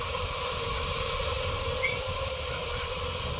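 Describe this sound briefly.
Steady hum of a honeybee colony buzzing in its opened wall hive, disturbed while its combs are being pulled out.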